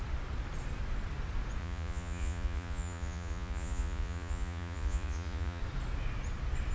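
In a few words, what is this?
bird chirps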